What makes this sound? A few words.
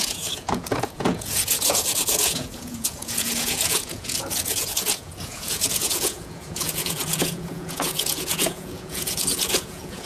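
knife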